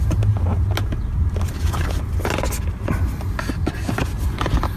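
Hands handling a smartphone box and its contents: light scraping and small ticks, with a sharp click about a second in and a louder knock about two and a half seconds in.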